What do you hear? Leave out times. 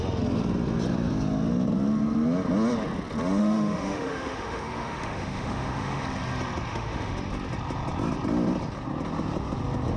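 Off-road dirt bike engine revving up and dropping back again and again.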